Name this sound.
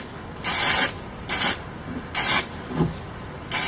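spray can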